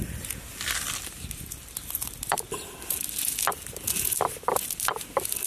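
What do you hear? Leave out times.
Whole black peppercorns being crushed under a stone roller on a flat stone grinding slab.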